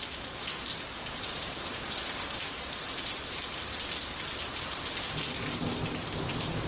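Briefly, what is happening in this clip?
Heavy rain pouring and splashing on wet pavement in a severe thunderstorm.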